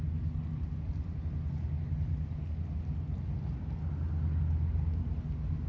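Steady low rumble of a coast guard patrol vessel's engines as it comes in across the harbour under way.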